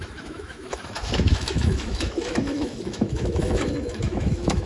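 Racing pigeons cooing on a loft roof, over a steady low rumble, with a few sharp clicks.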